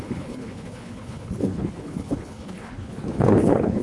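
Rustling handling noise from a phone carried while walking, with a louder rustle about three and a half seconds in.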